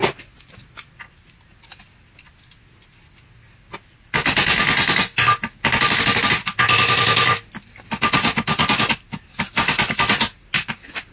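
Rapid metallic hammering in about six short bursts of roughly a second each, starting about four seconds in: the inner CV joint of a VW T4 driveshaft being knocked off its splines.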